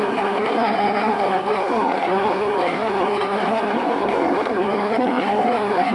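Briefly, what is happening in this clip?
Waverunner Mark 3 bait boat's electric propeller motors running steadily, heard underwater through the hull and camera housing. It is a constant mechanical whir with several held tones, a few of which waver and drop out briefly now and then.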